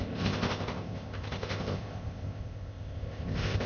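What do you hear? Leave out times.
A freight train's cars rolling past at close range: a steady rumble of steel wheels on rail.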